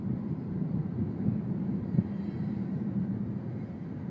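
Coal hopper cars of a freight train rolling past, with a steady rumble of wheels on rail and a single sharp knock about two seconds in. Wind buffets the microphone.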